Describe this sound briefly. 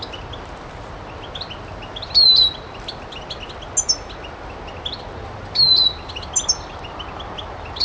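Small songbirds calling.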